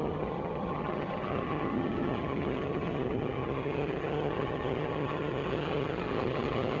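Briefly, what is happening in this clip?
Motorcycle engine heard from on board at track speed, its revs climbing and falling again and again through the corners, over a steady rush of wind noise.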